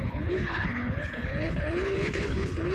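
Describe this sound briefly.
Turbocharged BMW E30 with a swapped-in S54 straight-six making 1250 hp, revving hard while drifting, with tyres skidding. The engine note swings up and down.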